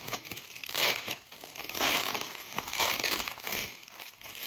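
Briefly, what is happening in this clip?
Clear plastic wrap being crinkled, pulled and torn off a wrapped bundle by hand, in irregular bursts of rustling and crackling.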